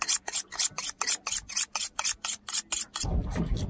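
Knife blade being sharpened on a sharpening steel: quick scraping strokes, about six a second, for roughly three seconds. Then the strokes stop and a low rumbling noise takes over.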